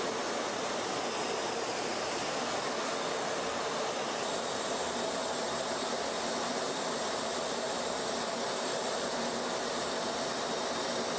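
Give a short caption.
Steady, even rushing noise of jet aircraft in flight.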